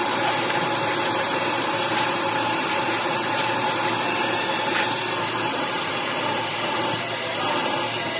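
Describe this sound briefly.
Scattered clinks and knocks of tools being handled.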